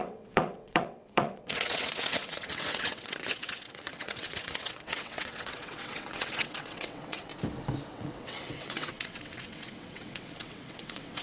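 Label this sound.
knife chopping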